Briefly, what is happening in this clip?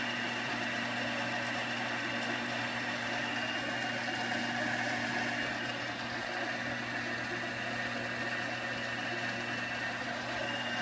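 7x12 CNC mini lathe running with its spindle turning: a steady motor hum with a high whine.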